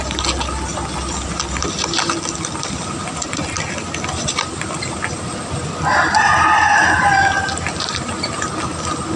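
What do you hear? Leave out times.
Rabbits chewing green leaves: a quiet, irregular crunching of small clicks.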